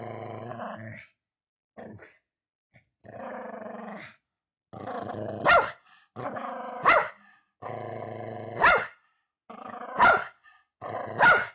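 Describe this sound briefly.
Small shaggy dog play-growling in long growls, each broken off by a sharp bark, about nine barks in all.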